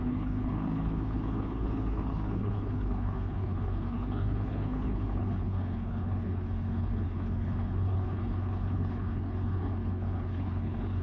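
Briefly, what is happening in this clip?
Side-by-side UTV engine running at trail speed.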